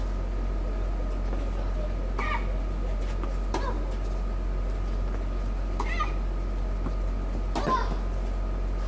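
A tennis rally between two young players on a clay court: the ball is struck five times with sharp racket hits, roughly two seconds apart, over a steady low hum.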